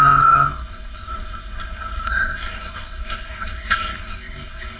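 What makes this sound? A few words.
rooster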